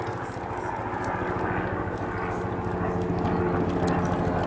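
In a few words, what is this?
engine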